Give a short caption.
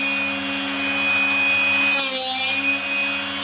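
Drill Doctor 360 drill-bit sharpener running steadily while a blunt twist drill held in its chuck is ground in the sharpening port, the bit turned 180 degrees at a time.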